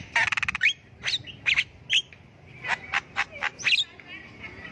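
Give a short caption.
Javan myna calling vigorously: a varied, irregular run of short whistles, harsh squawks and chattering notes, with a few longer wavering notes and brief pauses between bursts.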